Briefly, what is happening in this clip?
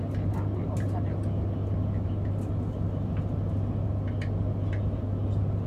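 Cabin noise inside a moving passenger train: a steady low hum over a constant rumble of running gear, with indistinct voices faintly in the background.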